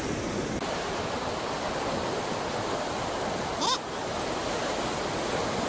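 Pacific surf breaking and washing up the beach, a steady rushing noise, with one short rising cry about three and a half seconds in.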